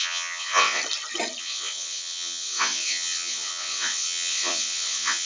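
Tomatoes sizzling in hot mustard oil with fried onions in a pressure cooker: a steady, loud hiss. A spatula scrapes and knocks against the pot several times as it stirs.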